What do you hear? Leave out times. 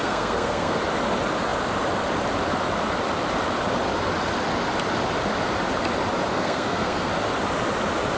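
River water rushing steadily, an even, unbroken noise of flowing current.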